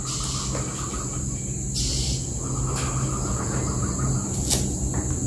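Crickets chirring in a steady high drone, with a faint click about four and a half seconds in.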